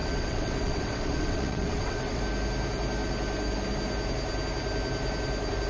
Sound effects > Objects / House appliances
Our washing machine doing its water-extraction business on clothes being laundered.